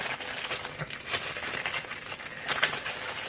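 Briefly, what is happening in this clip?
Thin clear plastic packaging crinkling and crackling as a pack of handmade nails is handled and opened.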